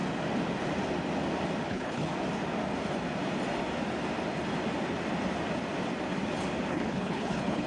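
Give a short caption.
Freight train of open-top wagons rolling steadily past, with continuous wheel-on-rail noise.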